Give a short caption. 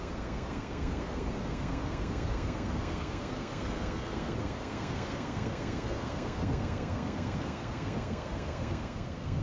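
Ocean surf breaking and washing in a continuous, loud wash of noise, with wind rumbling on the microphone.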